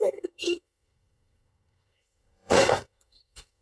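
A foam dart from a Nerf Longshot blaster lands with one sharp smack close by, about three-quarters of the way through, after a near-silent stretch.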